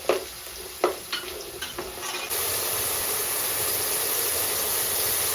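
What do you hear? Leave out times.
Diced potatoes frying in oil in a metal pot, with a spoon scraping and clinking against the pot as they are stirred and scooped out.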